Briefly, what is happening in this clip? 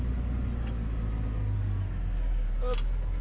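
Massey Ferguson 8470 tractor's six-cylinder diesel engine running steadily, heard from inside the cab while working in the field with a plough.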